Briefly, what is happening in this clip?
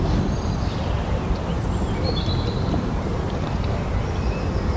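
Outdoor background noise, steady and low, with small birds chirping and trilling on and off over it.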